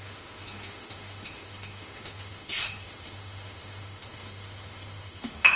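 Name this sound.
frying eggs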